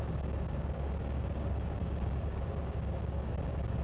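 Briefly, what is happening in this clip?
Helicopter in flight, heard from inside the cabin: a loud, steady drone of engine and rotor.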